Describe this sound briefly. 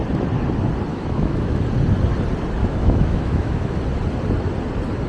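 Wind buffeting the microphone, a low rumble that rises and falls in gusts.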